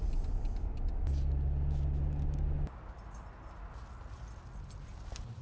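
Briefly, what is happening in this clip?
Toyota Camry sedan driving, heard from inside the cabin as a loud, steady low rumble of engine and road noise.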